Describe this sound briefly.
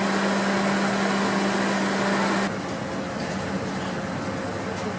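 Steady mechanical hum with a low tone, of the idling-engine or ventilation kind.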